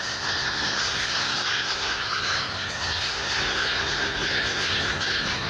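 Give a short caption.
A flock of swiftlets twittering.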